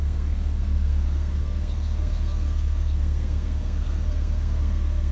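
Two Skar Audio VXF12 subwoofers, driven by a Taramps MD 8000.1 amplifier, playing a continuous 40 Hz sine test tone as a steady deep hum. It is the tone used to set the amplifier's gains for maximum clean output.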